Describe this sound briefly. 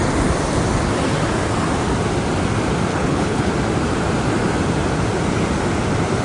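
Whitewater river rapids rushing, a steady, dense wash of water sound like white noise.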